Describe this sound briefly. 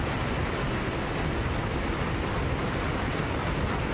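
Honda VTR250 V-twin motorcycle cruising at about 115–120 km/h: a steady, loud rush of wind and road noise with the engine running under it.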